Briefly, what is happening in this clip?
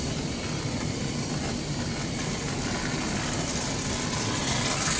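Aerosol can of Cool Whip whipped topping spraying onto a pie.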